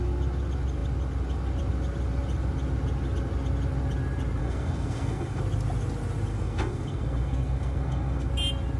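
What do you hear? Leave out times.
Diesel machinery running steadily as a Komatsu HB205-1 hybrid excavator loads a dump truck: a constant low rumble with a faint steady whine. A few sharp knocks are heard.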